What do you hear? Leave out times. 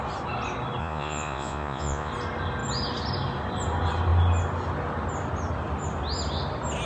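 Wild songbirds chirping and calling: many short high notes throughout, with a few quick runs of repeated notes, over faint steady outdoor background noise.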